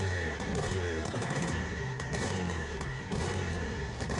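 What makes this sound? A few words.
motorcycle engine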